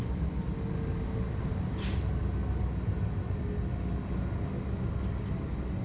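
Stadler FLIRT Sm5 electric multiple unit heard from the driver's cab: a steady low rumble with faint humming tones. A short hiss cuts in about two seconds in.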